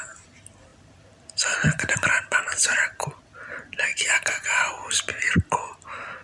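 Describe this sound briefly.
A man whispering close to the microphone in short phrases, with a few sharp clicks between them.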